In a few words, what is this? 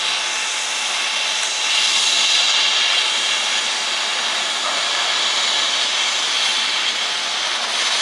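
shipyard noise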